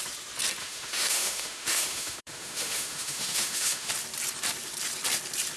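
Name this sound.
hoe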